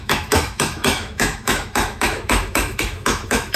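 A metal fork clinking rapidly against a glass mixing bowl, about four strikes a second, as it mashes hard-boiled egg yolks and mayonnaise into a smooth paste.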